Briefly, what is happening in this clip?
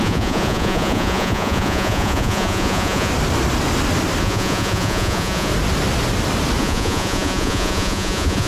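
Loud, steady rush of a waterfall cascading over rocks, with no let-up.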